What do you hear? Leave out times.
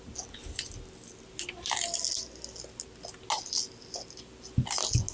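Sulcata tortoise biting and chewing leafy greens such as kale.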